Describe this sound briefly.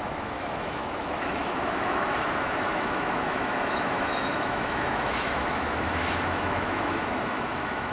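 Heavy diesel vehicle engine running steadily in a continuous rumble.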